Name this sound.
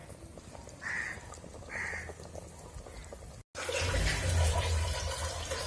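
calls and rushing noise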